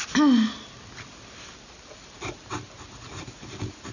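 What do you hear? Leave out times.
TWSBI Eco fountain pen nib writing on thin Tomoe River paper: faint, irregular scratches and ticks of the nib.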